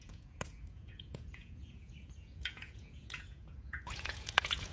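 Scattered small pops and drips from a karahi of hot oil, then about four seconds in a sudden rise into sizzling and crackling as spinach pakora batter goes into the oil to deep-fry.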